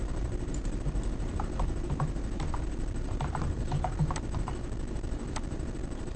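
Typing on a computer keyboard: a run of irregular key clicks starting about a second in, quickest in the middle and stopping about five seconds in.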